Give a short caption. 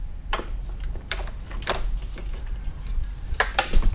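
Hard plastic battery-tray parts of a Ford Escape hybrid battery pack clicking and knocking as the upper tray is pried up and lifted off. The clicks come irregularly.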